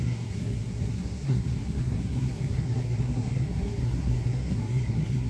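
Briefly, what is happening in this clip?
Bengaluru Namma Metro train running, heard from inside the carriage: a steady low rumble of wheels on rails with a faint motor whine.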